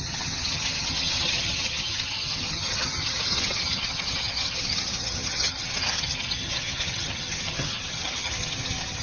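Tomatoes and serrano chilies sizzling steadily on a hot Blackstone flat-top griddle as they char and blister.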